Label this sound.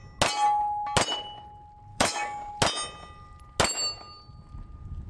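pistol gunshots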